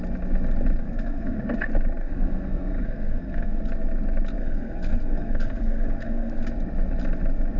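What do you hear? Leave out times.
1995 Mitsubishi Delica's 2.8 turbodiesel engine running at low speed in the cab as the van crawls along a rough muddy track. The engine note rises and falls with the throttle, and frequent short knocks and rattles come from the van jolting over the ruts.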